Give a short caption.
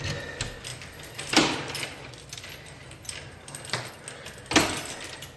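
Keys jangling and clicking at a flat's front door lock.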